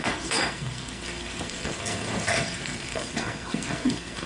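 A spoon stirring kimchi fried rice in a frying pan, knocking and scraping against the pan several times, with a faint sizzle underneath.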